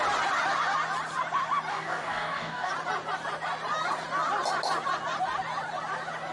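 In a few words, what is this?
laughter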